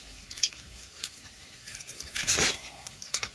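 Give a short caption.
Irregular rustling and light clicks as hands dress a plastic fashion doll, its cloth dress rubbing and its stiff limbs tapping.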